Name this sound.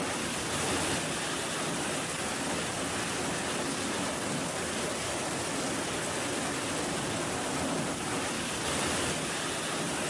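rain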